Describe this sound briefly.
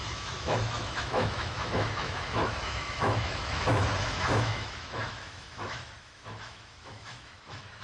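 Illinois Central 4-8-2 steam locomotive accelerating with a heavy train.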